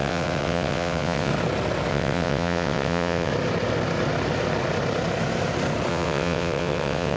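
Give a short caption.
Boeing B-29 Superfortress's Wright R-3350 radial engines and propellers running steadily at low power, a loud, even rumble that does not change.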